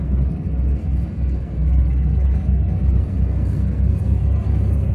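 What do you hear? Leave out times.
Steady low rumble of a Chevrolet Silverado pickup driving slowly on a paved road, heard from inside the cab: engine and tyre noise.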